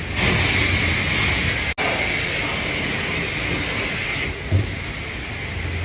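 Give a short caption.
High-pressure car-wash wand spraying water onto a car's body.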